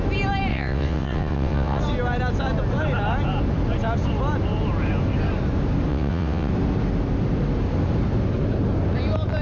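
Loud, steady drone of a light aircraft's engine and propeller heard inside the cabin, with people's voices over it, mostly in the first half.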